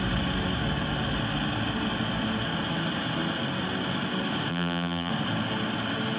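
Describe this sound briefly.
Gas-cartridge blowtorch burning with a steady hiss as a steel knife blade is held in its flame.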